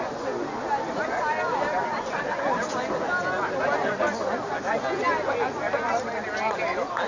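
Several girls' voices chattering over one another in a group, with a few sharp smacks near the end.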